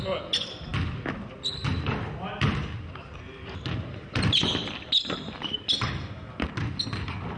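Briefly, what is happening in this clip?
Basketball bouncing on a hardwood gym floor during a shooting drill: sharp, irregular impacts that echo in the large hall.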